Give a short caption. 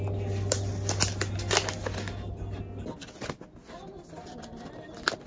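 Sticker sheets in clear plastic sleeves and paper sticker packets being handled and sorted on a desk.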